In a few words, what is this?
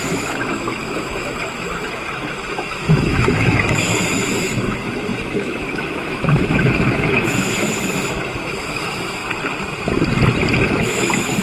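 scuba regulator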